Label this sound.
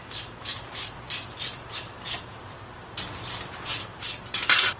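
bicycle repair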